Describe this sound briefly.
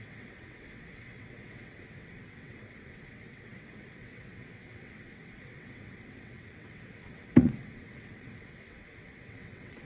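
Handling noise as a sneaker is held and turned over in the hand.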